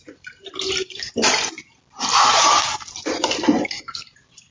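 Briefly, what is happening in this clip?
Hands squeezing and kneading wet ground corn pulp in a metal sieve, washing the last of the starch out into water: faint, irregular wet squishes and drips.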